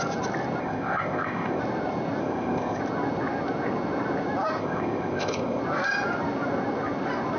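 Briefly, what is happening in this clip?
Outdoor ambience over a steady hiss, broken by four short bird calls.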